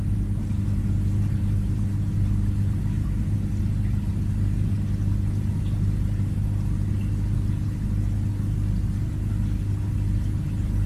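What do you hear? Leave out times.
Aquarium filter pump running with a steady low hum, under the sound of water trickling and pouring in the tank.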